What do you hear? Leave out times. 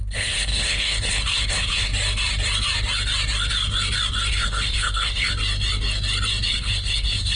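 Santoku knife blade scraped rapidly back and forth on a coarse whetstone, a dense rhythmic rasping of steel on stone, grinding out chips along the edge.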